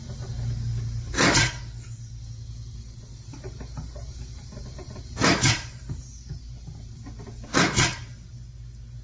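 Three sharp double knocks on the wooden box, each a quick pair of strikes: one about a second in, another about four seconds later, and the last about two seconds after that. They come as the box is being fastened together.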